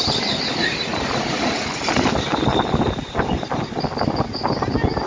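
Freight train of tank wagons rolling past close by: a steady rumble of wheels on the rails, broken by many quick clicks and knocks.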